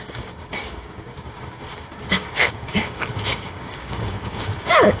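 Yorkshire terrier giving a single sharp, high-pitched bark that drops in pitch near the end, after several quiet seconds with only faint scuffling clicks.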